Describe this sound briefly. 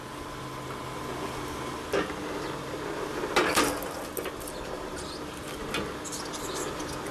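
Homemade electric log splitter running, its motor humming steadily while the pusher drives rounds of firewood onto the wedge. About eight sharp cracks and metallic clanks sound as the logs split and the steel parts knock.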